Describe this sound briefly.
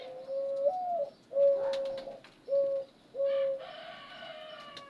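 Doves cooing.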